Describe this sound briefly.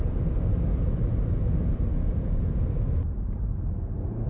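Cabin sound of a CUPRA Ateca's 2.0-litre turbocharged four-cylinder running flat out near its top speed of about 245 km/h in sixth gear: a steady engine drone under a dense wash of wind and road noise.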